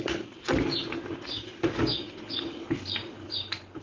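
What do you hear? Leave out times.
Clicks and knocks of an electric fan motor's metal and plastic parts being handled and fitted together on a workbench. A bird chirps over and over in the background.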